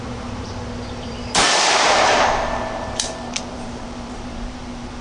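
Two pistol shots about three and a half seconds apart from a Bond Arms Stinger double-barrel derringer in 9mm, firing a +P defensive load. Each shot is a sharp crack followed by echo that fades over about a second.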